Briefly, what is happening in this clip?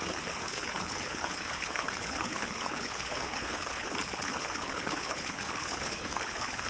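Water steadily trickling and splashing from a garden grotto fountain into its pond.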